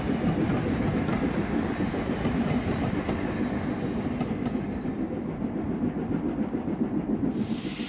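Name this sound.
steam train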